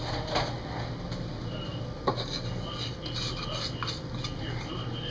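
A few light clicks and clinks of bowls and utensils handled on a kitchen counter while dry ingredients are measured out, over a steady low hum.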